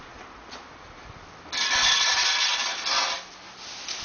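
A loud hissing noise starts suddenly about two seconds in, lasts about a second and a half, and cuts off.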